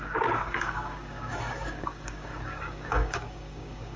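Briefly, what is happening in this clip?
A few light clicks and knocks from a laptop being handled and powered on at a workbench, over a faint low hum.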